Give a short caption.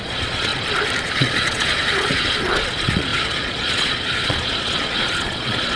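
Fishing reel mechanism clicking and whirring steadily, its gears and ratchet working.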